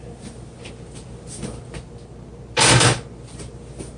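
A short, sharp double clunk about three seconds in as a metal frying pan is handled and lifted off a silicone trivet; otherwise only faint room noise with a few light ticks.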